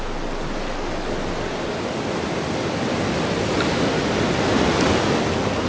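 Ocean surf: a steady rush of breaking waves that swells to its loudest about four and a half seconds in and then eases.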